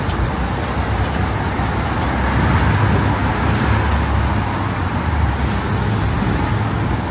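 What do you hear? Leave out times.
Road traffic.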